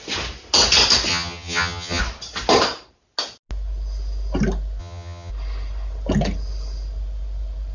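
Irregular knocks and clatter around a steaming brew kettle. Then a steady low hum, with two short bubbling blips about two seconds apart from an S-shaped airlock on a fermenting bucket, the sign of active fermentation a few hours after pitching the yeast.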